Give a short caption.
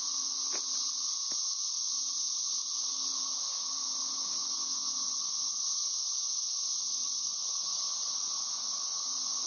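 A loud chorus of cicadas: a steady, unbroken high-pitched drone that swells and eases slightly.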